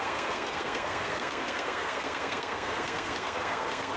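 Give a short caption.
Twin WDG-3A diesel locomotives, each with a 16-cylinder ALCO 251 engine, drone as they approach at speed.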